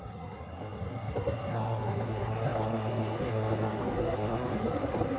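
Electric subway train passing on an open-air track; its running noise grows about half a second in and stays loud through the middle, a steady low hum with a faint whine above it.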